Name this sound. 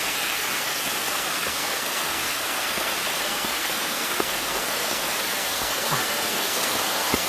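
waterfall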